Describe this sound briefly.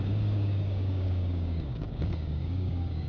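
Kawasaki Ninja 1000's inline-four engine and heavy wind noise at highway speed.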